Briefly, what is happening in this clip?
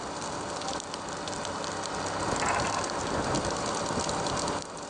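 Crackling and hissing of burning brush: a dense patter of small pops over a steady hiss.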